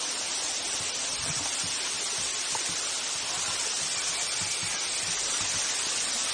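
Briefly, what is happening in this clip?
Water of a small waterfall rushing steadily over rocks.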